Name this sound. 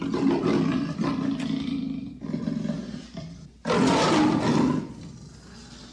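leopard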